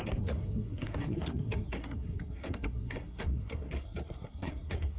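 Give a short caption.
Scattered light metal clicks and taps from a grease gun's hose tip working against steel U-joint bearing cups as they are packed with grease, over a steady low rumble.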